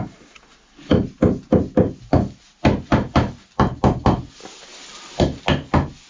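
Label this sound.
hammer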